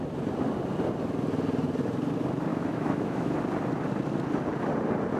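Motorcycle engine running steadily while riding, heard from the onboard camera, with wind rushing over the microphone.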